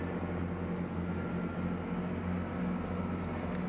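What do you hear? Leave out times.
Class 47 diesel locomotive's Sulzer twelve-cylinder engine running at a steady low hum as it hauls a train of coaches slowly round the curves.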